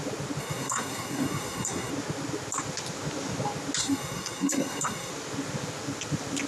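Computer mouse clicking, about ten sharp separate clicks at irregular intervals, over a faint background hum.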